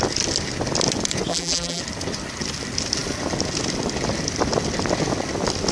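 A bicycle being ridden on a rough road: steady tyre and road rumble with wind buffeting the microphone. A quick cluster of sharp rattling clicks comes about a second in, and a few more knocks follow later as the bike goes over bumps.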